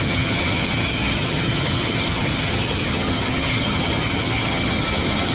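Steady, even background hiss with a low hum underneath, unchanging throughout.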